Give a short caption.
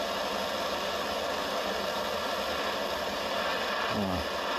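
Handheld gas blowtorch burning with a steady hiss, its flame playing on a steel bolt held in locking pliers to heat it.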